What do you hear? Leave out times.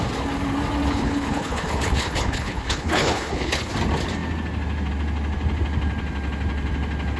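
Automated side-loader garbage truck running while its hydraulic arm lifts and tips wheeled carts into the hopper.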